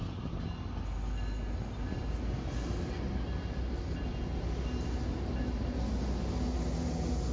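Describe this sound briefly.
Tri-Rail push-pull train departing: the diesel locomotive's engine runs with a steady deep drone over wheel and rail noise as the train moves off.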